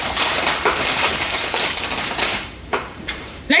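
Crinkling and rustling of plastic snack wrappers being handled, a dense crackle lasting about two and a half seconds, then a quieter moment with a single click. A woman starts speaking near the end.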